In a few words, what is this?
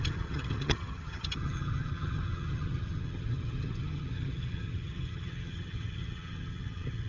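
engine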